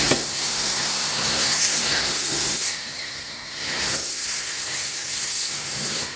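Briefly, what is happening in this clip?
Industrial pallet conveyor with modular chain tracks running.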